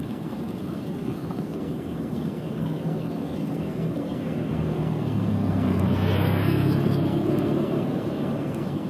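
A motor engine running with a steady low hum, swelling louder about five and a half to seven and a half seconds in and easing off again, as a vehicle or boat passing by would.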